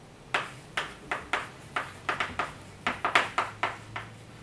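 Chalk writing on a blackboard: an irregular run of sharp taps and short strokes, starting about half a second in.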